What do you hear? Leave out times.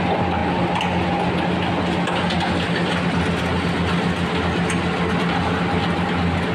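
Steady low machine hum with a few light clicks and knocks.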